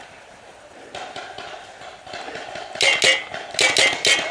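Paintball marker firing five sharp shots in quick succession, two and then three, starting about three seconds in.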